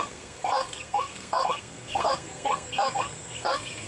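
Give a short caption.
White-breasted waterhen calling its ruak-ruak call.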